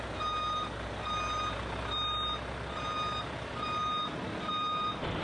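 Volvo truck's reversing alarm beeping steadily, about one beep a second, over the low running of its engine; the beeps stop about four and a half seconds in.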